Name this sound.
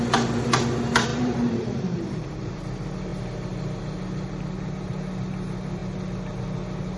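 crane engine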